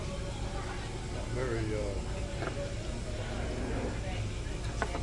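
Restaurant dining-room background: a steady low hum with faint, indistinct voices of other diners and a few brief words nearby.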